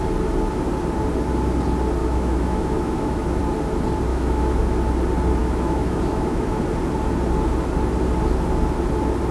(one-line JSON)
{"title": "berlin, friedelstraße: stromkasten - the city, the country & me: electrical pillar box", "date": "2010-08-12 03:11:00", "description": "the city, the country & me: august 12, 2010", "latitude": "52.49", "longitude": "13.43", "altitude": "45", "timezone": "Europe/Berlin"}